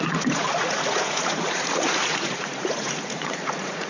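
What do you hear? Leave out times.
Wooden paddle strokes dipping into calm seawater beside a wooden sea kayak, with irregular splashes, drips off the blade and water rushing along the hull.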